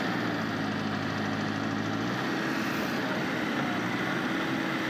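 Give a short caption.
Diesel engine of a JCB backhoe loader running while its backhoe arm digs.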